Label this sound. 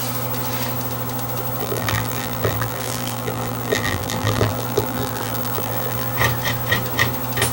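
multimeter probes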